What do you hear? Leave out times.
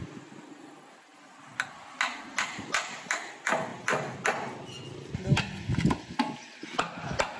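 Hand hammer striking a wooden formwork board, nailing it against the concrete.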